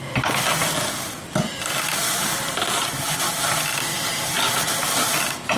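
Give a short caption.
Wooden hand-cranked drum carder being turned.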